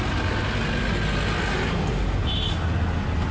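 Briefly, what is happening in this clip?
Street traffic: a steady rumble of bus and motor-vehicle engines on the road, with a few short high tones.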